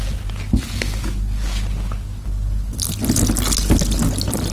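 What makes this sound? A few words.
running water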